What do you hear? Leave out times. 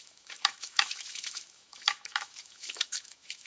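Water and small handling sounds.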